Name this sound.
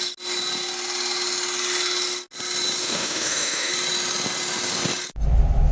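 band saw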